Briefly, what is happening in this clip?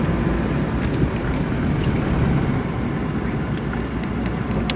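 A car running, heard from inside the cabin.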